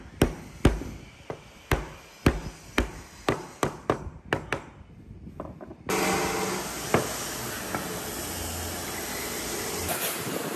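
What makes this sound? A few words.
mallet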